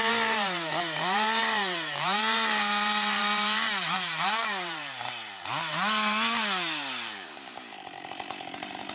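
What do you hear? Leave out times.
Husqvarna 560 XP two-stroke chainsaw bucking fallen logs, its engine revving up and down again and again as the throttle is worked through and between cuts.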